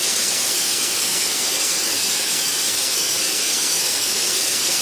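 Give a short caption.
Pine nut shelling machine running, a loud steady rushing noise as the nuts are cracked and pass through it.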